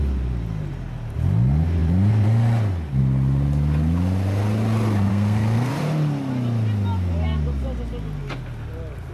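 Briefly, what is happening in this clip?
Toyota 4x4 pickup's engine revved up and down again and again under load as it tries to climb a steep muddy step. The revving comes in two long spells with quieter running in between.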